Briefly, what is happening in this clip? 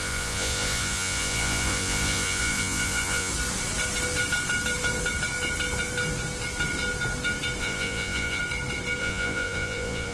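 Steam train, locomotive No. 108 and its wooden passenger coaches, passing slowly: steam hissing over the low rumble of the wheels, with a fine regular clicking from the running gear and several steady high-pitched tones throughout.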